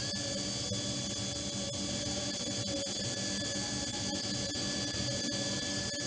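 A few clicks, then the blö micro cooling fan starts: its motor spins up within a fraction of a second and settles into a steady high-pitched whine over an airy hiss.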